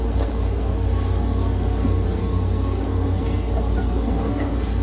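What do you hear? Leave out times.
Steady low hum of a nebulizer running, misting the cage for a cat's inhalation therapy, with a few faint small clicks.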